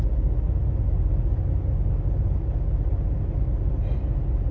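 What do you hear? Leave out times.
Steady low rumble of an idling diesel truck engine, heard from inside a semi truck's cab.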